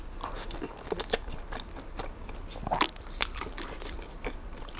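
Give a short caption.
Close-miked biting and chewing of spicy chili-coated skewered food: crunchy bites and many small wet mouth clicks, with a few louder, longer bites spread through.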